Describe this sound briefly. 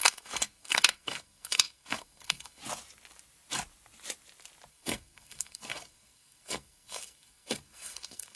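Inflated clay slime being squished and stretched by hand, giving a dense run of sharp little pops and crackling sizzles from its air pockets.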